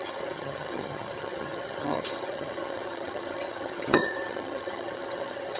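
A glass wine bottle being handled and worked open, with small scrapes and clicks against the glass. There is a sharp clink with a brief ring about three and a half seconds in, another near the end, and a steady low hum underneath.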